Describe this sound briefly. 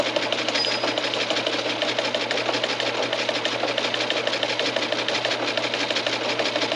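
A fast, even clicking rhythm, machine-like.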